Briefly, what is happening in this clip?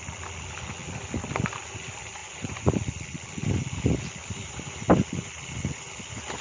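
Gravel bike rolling over a bumpy dirt singletrack.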